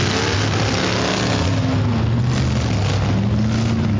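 Several demolition derby cars' V8 engines revving at once, their pitches rising and falling unevenly and overlapping.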